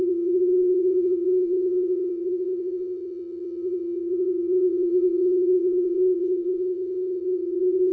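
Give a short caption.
Frosted quartz crystal singing bowls played by circling mallets around their rims.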